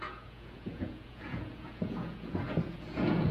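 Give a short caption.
Thin galvanized sheet steel being handled and pressed into shape on a wooden workbench.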